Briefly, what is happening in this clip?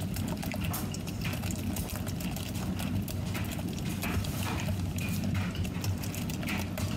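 Silicone-coated wire whisk beating a wet banana-and-egg batter in a stainless steel bowl: quick, irregular ticks and taps of the whisk against the bowl with wet squelching, and a couple of louder knocks.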